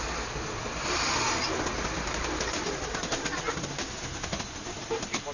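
Balloons being handled: a foil balloon crinkling and latex balloons rubbing, with a run of sharp, irregular clicks through the second half.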